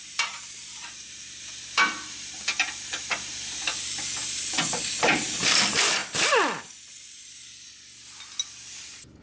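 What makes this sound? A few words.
air tool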